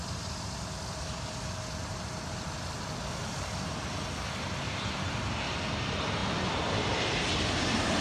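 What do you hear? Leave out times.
Interjet jet airliner on final approach passing low overhead.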